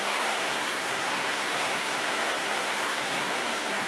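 Heavy rain pouring down steadily in a thunderstorm, an even hiss with no separate hits.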